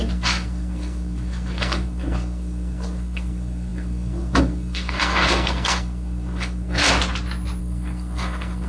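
Sheets of wrapping paper rustling and crinkling in irregular bursts as they are handled and folded around a box, with one sharper crackle about six and a half seconds in.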